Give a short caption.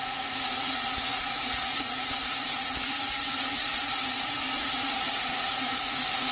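Robotic arc welding of a water heater tank seam: a steady hiss and crackle from the welding arc over a constant hum.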